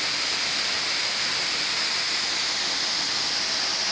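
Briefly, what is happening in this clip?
Waterfall pouring onto rock, a steady dense rush of falling water, running full after recent rain.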